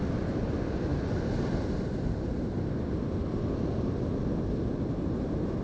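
Steady roar of surf breaking on a sandy beach, with wind rumbling on the microphone; the hiss of a breaking wave rises briefly about one and a half seconds in.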